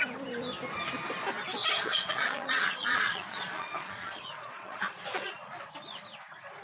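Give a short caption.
Flock of chickens and a duck feeding on rice: clucking and honk-like calls mixed with many quick taps.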